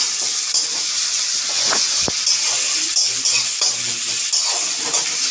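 Sliced onions and garlic sizzling in mustard oil in a kadai, stirred with a spatula that scrapes the pan in repeated short strokes. The onions are being fried until brown.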